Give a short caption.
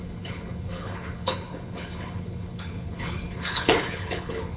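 Metal cutlery clinking and clattering a few times as a different knife is picked out.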